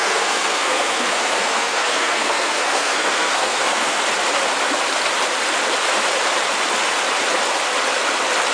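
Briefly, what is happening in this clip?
River water rushing over rocks, a steady, unbroken rush with little low rumble.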